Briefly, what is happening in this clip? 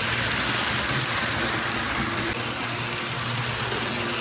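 HO-scale model train running past on its track, its wheels clattering along the rails.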